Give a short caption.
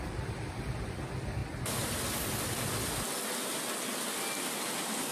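Steady rushing noise like flowing water, with no distinct events.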